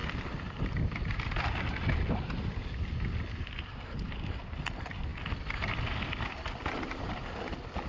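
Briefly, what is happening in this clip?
Wind buffeting the microphone over a mountain bike's tyres crunching and rattling on gravel and rocky trail at speed, with a few sharper knocks as the bike hits bumps.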